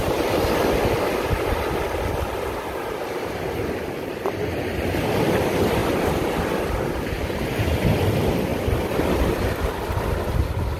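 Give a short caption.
Small waves breaking and washing up a beach.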